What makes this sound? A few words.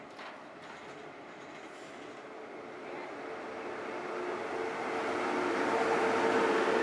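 electric locomotive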